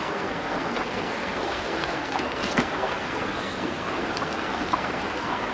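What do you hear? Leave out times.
Shallow creek water rushing steadily over stones. A small RC airboat's electric motor and air propeller whine faintly at times, rising and falling in pitch as the boat runs.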